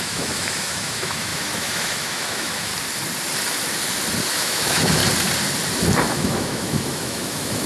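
Heavy rain pouring down steadily in a violent thunderstorm, with thunder rumbling in from about four and a half seconds in and the loudest clap just before the end.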